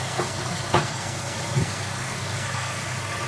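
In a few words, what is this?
hiss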